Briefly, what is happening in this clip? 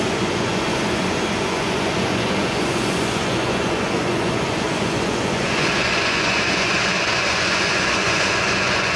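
Boeing 737-800's CFM56-7B turbofan engines running at taxi power, a steady jet hum with a high whine.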